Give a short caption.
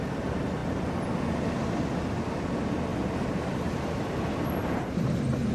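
Road traffic heard from a moving car.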